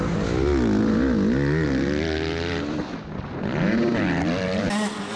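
Motocross bike engine heard from the rider's helmet camera, its pitch rising and falling again and again as the throttle is worked and the bike shifts through gears. Near the end the sound changes abruptly to a different, sharper mix.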